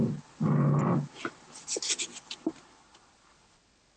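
Two short, low, hummed voice sounds over a call microphone, then a few faint clicks and ticks.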